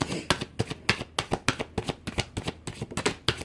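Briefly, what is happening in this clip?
A deck of tarot cards being shuffled by hand.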